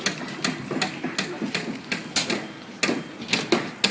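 Irregular sharp knocks and clicks from building work, several a second, some louder than others.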